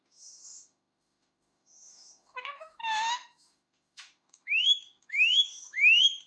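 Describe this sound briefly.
Caged rose-ringed parakeet calling.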